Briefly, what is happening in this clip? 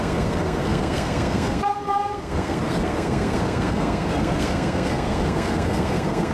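R62A subway train running into the station past the platform, its wheels on the rails making a steady rumble.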